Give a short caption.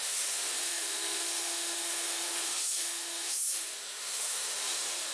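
Kärcher K2 electric pressure washer running, its motor humming steadily while the high-pressure water jet hisses against a car's bodywork.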